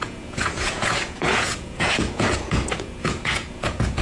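Small wooden spoon stirring a dry flour mix in a plastic mixing bowl: a run of soft scraping strokes, about three a second.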